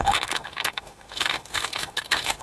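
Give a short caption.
Scissors cutting through the packing tape and cardboard of a parcel box.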